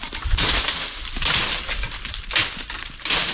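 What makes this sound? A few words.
footsteps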